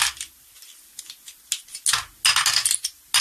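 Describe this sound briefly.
Plastic Rubik's cube pieces clicking and clacking as they are pried loose and dropped into a bowl among other loose pieces.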